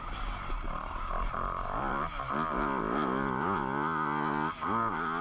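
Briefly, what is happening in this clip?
Yamaha YZ250F motocross bike's single-cylinder four-stroke engine at racing pace, its pitch climbing and falling over and over as the throttle is worked and gears are changed, with short dips where the throttle is shut.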